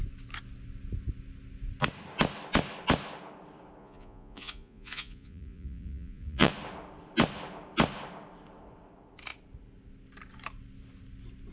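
Pistol shots from a Sig Sauer Spectre Comp 9mm: a fast string of four shots about a third of a second apart, then two fainter cracks, then three more loud shots a little over half a second apart, and one weaker shot near the end.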